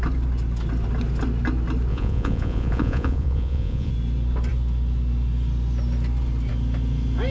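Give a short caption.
Excavator's diesel engine running steadily at working revs, heard from inside the cab.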